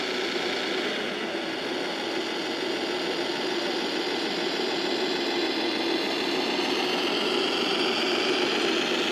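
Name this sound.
RC truck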